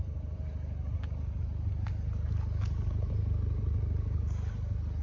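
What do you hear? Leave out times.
Ford Fiesta Zetec S engine idling steadily, heard from close to its exhaust tailpipe.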